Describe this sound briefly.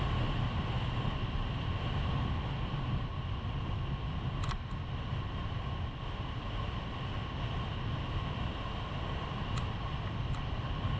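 Skis running fast over hard-packed groomed snow, a steady scraping rush, with wind buffeting the microphone throughout.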